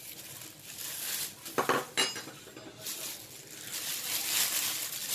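Plastic bag crinkling as it is pulled off a metal flat beater for a stand mixer, with a short metallic clink and ring about one and a half seconds in.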